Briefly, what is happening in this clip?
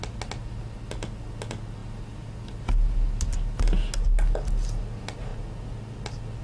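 Scattered keystrokes and clicks on a computer keyboard.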